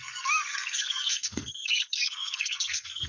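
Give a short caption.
Budgerigars chirping and chattering without a break, a dense mass of high, quick calls, with a few dull knocks scattered through.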